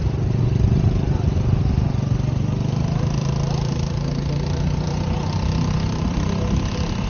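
Steady low mechanical hum, like an engine running at idle, over a dense background noise, with faint voices.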